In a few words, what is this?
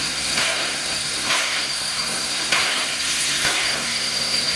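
steam locomotive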